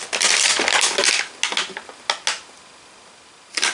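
Brown paper Lego parts bags crinkling and rustling as they are handled, in irregular bursts with a short pause before a last rustle near the end.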